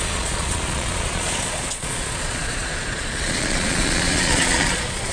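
Coach bus engine running as the bus pulls away and rolls slowly past, growing a little louder about three and a half seconds in.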